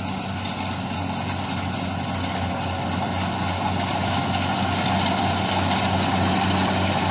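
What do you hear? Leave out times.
Kubota tracked rice combine harvester running steadily as it cuts and threshes rice.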